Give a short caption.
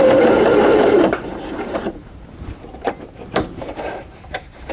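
Pfaff Ambition sewing machine stitching stretch jersey with its integrated dual feed engaged.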